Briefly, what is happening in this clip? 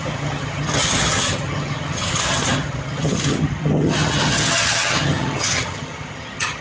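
Stick (arc) welder tacking a frame of steel strips.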